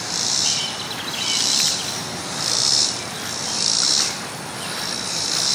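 High-pitched insect buzzing that swells and fades about once a second.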